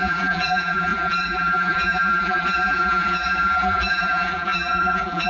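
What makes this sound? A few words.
locomotive bell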